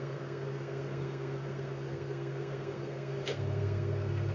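Steady electrical hum of a running appliance, with a single click about three and a half seconds in, after which a lower hum joins for about a second.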